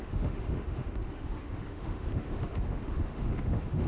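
Heavy wind buffeting on the microphone of a bike-mounted Fly6 rear camera at racing speed, a loud rumbling rush, with scattered clicks and rattles from the bike on the road.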